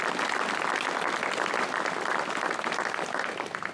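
An audience applauding: dense, steady clapping that stops abruptly near the end.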